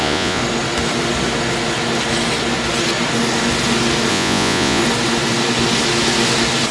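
A steady mechanical hum with several steady low tones over an even hiss, like kitchen machinery running.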